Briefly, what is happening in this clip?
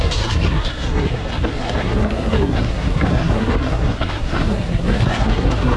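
Wind buffeting the microphone of a mountain bike's camera during a fast downhill run, a steady heavy rumble, with tyres on the dirt trail and frequent short knocks and rattles from the bike over rough ground.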